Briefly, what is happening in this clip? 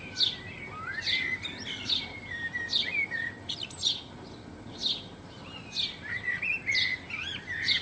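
Garden songbirds singing and calling.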